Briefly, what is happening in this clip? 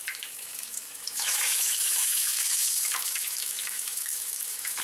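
Batter-coated borage leaves frying in a pot of hot sunflower oil. Light clicks of a metal spoon come first.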